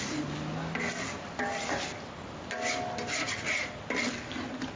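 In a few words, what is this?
spatula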